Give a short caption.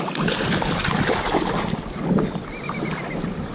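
Shallow river water running over a riffle.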